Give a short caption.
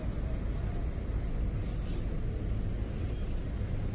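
Intercity coach bus engine running close by with a steady low rumble amid street traffic.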